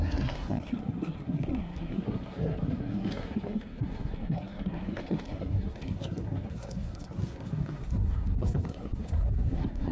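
Wind buffeting the microphone over water lapping at a small boat, with a splash at the start as a fish is dropped back into the water. A few sharp knocks near the end as another fish is swung aboard.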